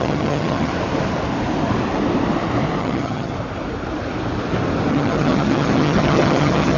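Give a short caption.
Wind and sea waves.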